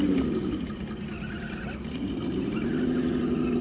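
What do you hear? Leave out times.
RC rock crawler's electric motor and gearbox whining under throttle.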